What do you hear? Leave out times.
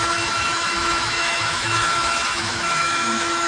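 CNC router spindle running at a steady high whine while a single-flute spiral upcut bit mills 3/8-inch cast acrylic.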